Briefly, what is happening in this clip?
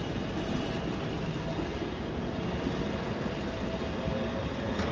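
Fukui Railway two-section articulated streetcar moving off along a street track: a steady rumble of wheels and running gear mixed with passing road traffic.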